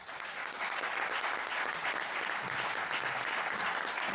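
Applause from an audience, many hands clapping; it builds up over the first second and then goes on steadily.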